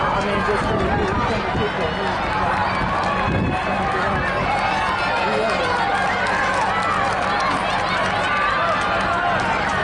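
Crowd of spectators in a stadium grandstand cheering and shouting for runners, many voices overlapping steadily, with no one voice standing out.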